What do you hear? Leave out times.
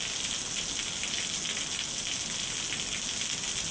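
Heavy downpour hissing steadily on gravel and stones.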